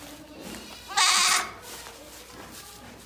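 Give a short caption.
Boer goat kid bleating.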